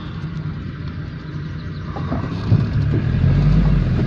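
A vehicle engine idling with a steady low hum. About two seconds in it grows louder and rougher, with a single knock and a heavier low rumble.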